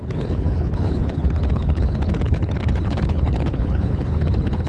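Wind buffeting the microphone of a camera riding on a moving motorcycle, with the bike's engine and road noise underneath; the sound cuts out for an instant just after the start.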